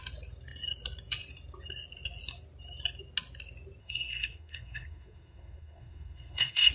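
Metal spoon stirring yogurt starter into warm milk in a ceramic bowl, with light, irregular clinks against the bowl. Near the end come two louder, sharp clinks close together.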